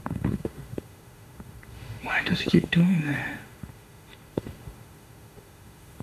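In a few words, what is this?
voice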